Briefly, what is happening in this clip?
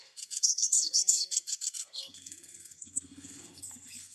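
Male olive-backed sunbird (sogon) singing.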